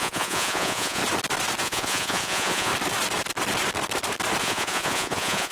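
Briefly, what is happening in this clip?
Large hailstones pelting a car's roof and windshield, heard from inside the vehicle. They make a dense, unbroken clatter of hard hits over a steady rushing noise.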